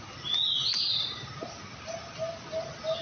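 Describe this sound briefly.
Forest birds calling.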